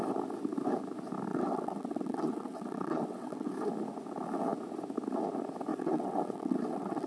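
Footsteps crunching in frozen snow at walking pace, about one and a half steps a second, heard muffled over a steady rustle.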